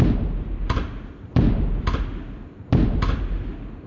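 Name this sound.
fireworks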